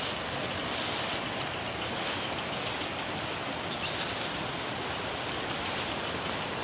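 A steady high-pitched insect chorus that swells and fades slightly, over rustling footsteps through tall grass.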